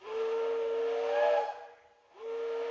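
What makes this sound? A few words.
steam whistle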